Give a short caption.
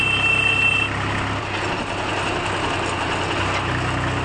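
Tractor's diesel engine running steadily while the tractor is driven along a dirt road.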